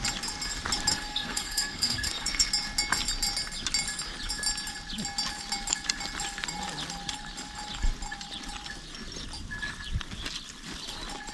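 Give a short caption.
Bells on a herd of goats jingling and clanking steadily as the herd moves, with many sharp ticks over the ringing.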